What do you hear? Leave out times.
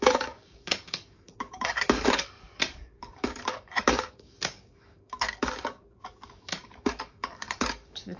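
Australian coins being picked up and handled on a desk mat, with irregular metallic clinks and taps through the whole stretch, some ringing briefly.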